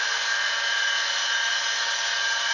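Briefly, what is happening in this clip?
Oil friction test rig running under a 1 kg load: a steel test sample pressed against a motor-driven spinning shaft, lubricated with the test oil, gives a loud, steady, high-pitched metal-on-metal screech over a low electric motor hum.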